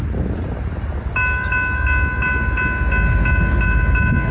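Railroad crossing warning bell starting up about a second in, ringing about three strikes a second over a low rumble of wind on the microphone: the crossing signals have just activated for an approaching train.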